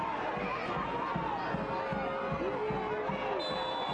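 Soccer stadium crowd murmur with scattered shouts from players and fans during open play. Near the end comes a short, steady, high referee's whistle, stopping play for a foul.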